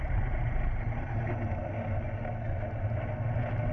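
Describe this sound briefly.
Small go-kart engine running steadily close by, with no clear revving up or down.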